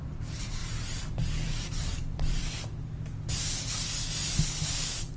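A hand rubbing soft pastel into paper to blend the strokes: about four sweeping passes of dry, hissy scraping with short pauses between.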